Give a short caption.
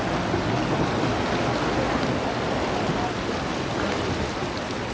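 Small waves of the Black Sea washing on a pebble shore: a steady rush of surf.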